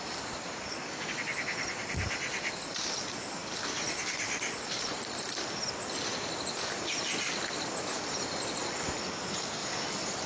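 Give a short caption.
Steady chorus of insects chirring.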